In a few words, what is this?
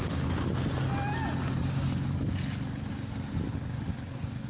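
vehicle engine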